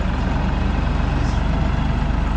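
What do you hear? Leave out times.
LS compact tractor's diesel engine running steadily at working revs while the front loader's pallet forks lift a heavy timber frame.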